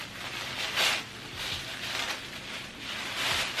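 Crinkly packaging wrap being handled and pulled open, rustling and crackling in a run of swells, loudest about a second in and again near the end.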